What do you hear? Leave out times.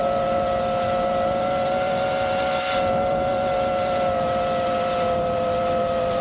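Brushless motors and propellers of a 5-inch FPV quadcopter whining at a steady cruising throttle, with a hiss of prop wash and wind.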